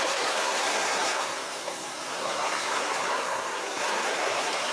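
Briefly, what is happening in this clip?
Heavy surf breaking against a rocky shore and concrete tetrapods.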